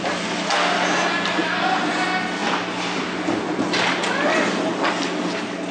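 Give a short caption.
Youth ice hockey game in an indoor rink: repeated sharp knocks and thuds of sticks, puck and players hitting the boards, over spectators' voices calling out and a steady low hum.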